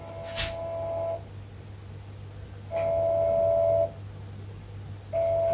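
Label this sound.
camera motor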